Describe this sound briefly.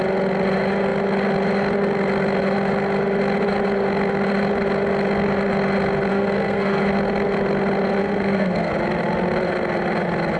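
Two-stroke petrol engine of a 1/5-scale Rovan Baja RC buggy running at a steady cruising speed.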